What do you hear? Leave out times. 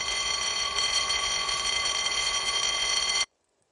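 Sprinkler water flow bell ringing steadily, set off by the flow switch when the pendant sprinkler head opened and water began to flow.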